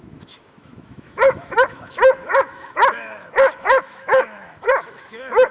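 Doberman barking hard at a decoy who is agitating it during protection training: about eleven loud barks, roughly two a second, starting about a second in.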